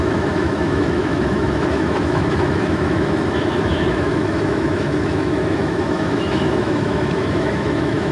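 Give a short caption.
Jilapi batter deep-frying in a wide karai of hot oil: a steady, dense sizzle and rumble that never breaks.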